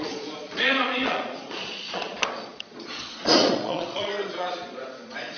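Actors talking in Serbian during a stage comedy, with one sharp click about two and a half seconds in.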